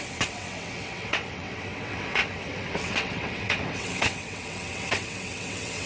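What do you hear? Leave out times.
Oxy-fuel gas cutting torch hissing steadily as it cuts through steel plate, with irregular sharp pops and crackles throughout.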